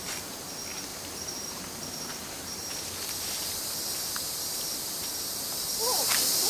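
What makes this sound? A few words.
insects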